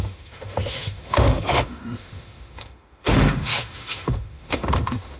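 Knocks and scrapes of a cut-out piece of fiberglassed wooden boat floor being pried loose and handled. There are a few separate knocks, the loudest about two and a half seconds in.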